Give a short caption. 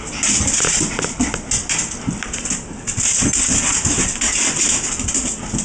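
A young cat and a small puppy play-fighting on a tile floor: busy, irregular scuffling and scrabbling, with quick clicks of claws and paws on the tiles.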